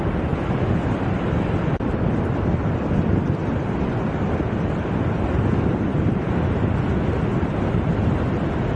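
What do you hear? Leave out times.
Ocean surf washing in over a flat sandy beach: a steady, even rush of waves with no separate crashes standing out.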